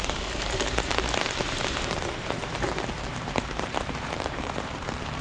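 Steady rain pattering on an open umbrella held just overhead: a dense run of separate drop hits on the canopy, over a low steady rumble.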